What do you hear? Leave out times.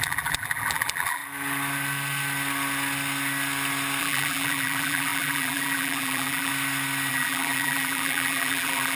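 Electric motor and propeller of an E-flite T-34 Mentor RC plane, heard from a camera on the airframe.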